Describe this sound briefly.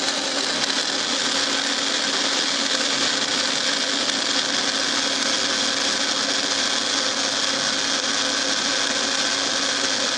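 Milling machine running, its cutter milling a helical groove in a worm-shaped workpiece that a geared dividing head turns as the table feeds by hand. A steady hum under an even hiss, with no change in pace.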